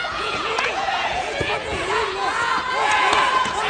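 Many voices shouting and calling out over one another, with a few sharp slaps of strikes landing in a full-contact karate bout.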